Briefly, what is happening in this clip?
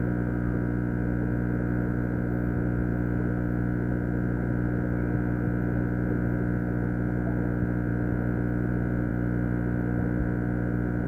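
Aquarium air pump humming steadily, a low even drone made of several steady tones.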